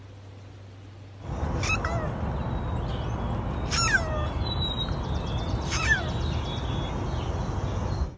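Flame point Siamese cat meowing three times, about two seconds apart, each call falling in pitch, over steady background noise.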